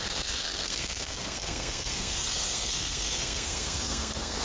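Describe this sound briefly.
Fabric of a Eureka Copper Canyon tent's rain fly rustling as it is pulled up by its corners and dragged over the tent frame.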